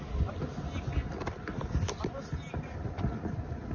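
Scooter rolling over pavement, giving a steady low rolling noise from the wheels and road vibration, with two sharp knocks a fraction of a second apart about two seconds in.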